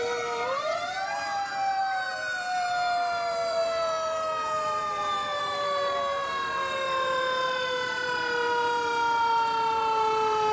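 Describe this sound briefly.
Several fire engine sirens wailing at once, overlapping and out of step.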